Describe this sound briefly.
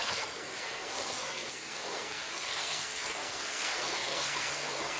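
High-pressure washer jet spraying water against a stainless steel tanker shell and a truck wheel: a steady hiss of spray.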